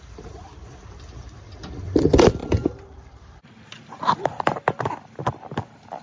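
Irregular clicks and knocks of metal bracket hardware being handled and slid into an aluminium roof-rack channel, with one louder clunk about two seconds in and a quick run of sharper taps near the end.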